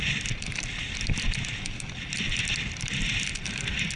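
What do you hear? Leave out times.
Mountain bike rolling fast over a rough dirt trail: a steady rumble and crunch from the tyres, with frequent sharp clicks and knocks as the bike rattles over bumps.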